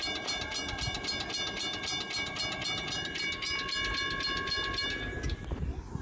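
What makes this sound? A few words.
crossing bell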